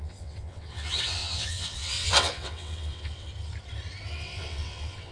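ECX AMP MT RC truck's electric motor and freshly installed metal transmission gears whining, rising and falling in pitch as it speeds up and slows down on a test drive. There is a short sharp noise about two seconds in, over a steady low rumble.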